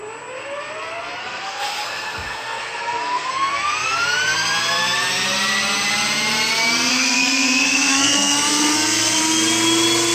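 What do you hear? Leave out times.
Blade 450X electric RC helicopter spooling up from a standstill.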